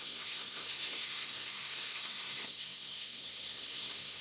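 Plasma cutter hissing steadily as its torch cuts sheet steel. The hiss thins a little past halfway through as the cut pauses, with the air still hissing.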